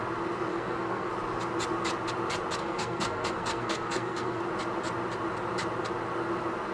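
Paintbrush bristles scratching across a canvas in a run of short, quick strokes, about five a second, starting about one and a half seconds in and stopping about five and a half seconds in.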